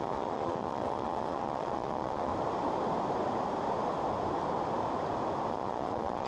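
Steady rush of a rocky stream running through riffles and over stones.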